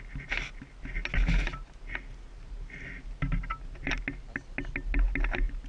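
Metal carabiners and rings clinking and clicking as the paramotor wing's risers are clipped onto the tandem harness, with handling knocks close to the microphone. One loud knock comes a little over a second in, and a quick run of clicks follows in the second half.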